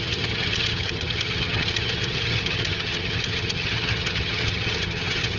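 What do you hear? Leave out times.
Stick welding with 3/32-inch 7018 rod: a few clicks.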